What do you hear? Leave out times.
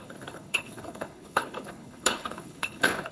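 Stainless steel pestle pounding in a stainless steel mortar.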